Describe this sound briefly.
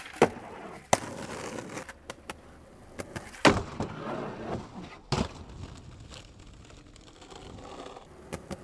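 Skateboard wheels rolling on asphalt, broken by many sharp pops and clacks of tricks and board landings.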